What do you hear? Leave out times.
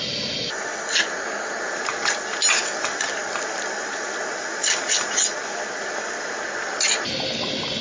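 A pot of soup ingredients being stirred: steady wet sloshing with scattered sharp clinks of the spoon against the pot.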